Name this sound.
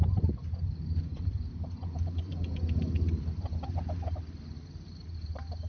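chicken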